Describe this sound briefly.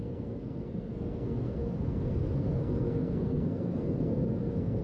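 Automatic tunnel car wash heard from inside the car: a steady rumble with a constant hum.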